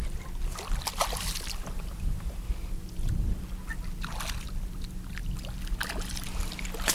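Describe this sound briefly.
Handling noise aboard a fishing kayak over a steady low wind rumble on the microphone: scattered small knocks.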